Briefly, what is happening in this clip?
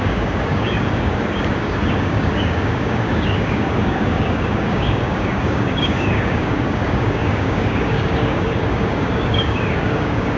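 Steady outdoor city ambience: a constant low traffic rumble with many small birds chirping over it.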